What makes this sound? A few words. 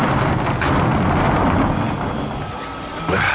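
blower fan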